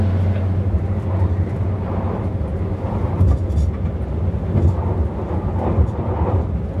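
Steady low rumble of an SBB ICN tilting train (RABDe 500) running along the line, heard inside the driver's cab.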